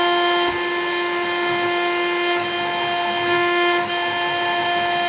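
CNC router spindle running with a steady high-pitched whine while its bit carves a rotating acrylic cylinder, with cutting noise underneath.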